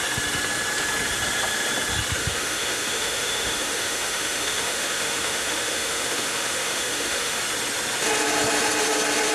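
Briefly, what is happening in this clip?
Metal lathe running, its spinning steel drill-rod workpiece polished with an abrasive pad.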